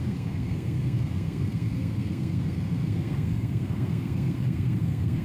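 Steady low rumble inside the cabin of an airliner rolling on the ground after landing, engine and airframe noise without change in pitch or loudness.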